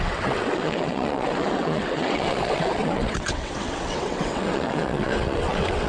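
Wind buffeting the microphone over the steady wash of sea waves, with a sharp double click about halfway through.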